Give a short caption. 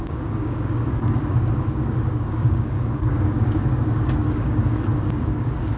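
Car cabin noise while driving.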